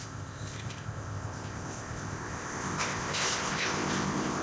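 Road traffic: a motor vehicle's engine and tyre noise, swelling louder over the second half as it draws near.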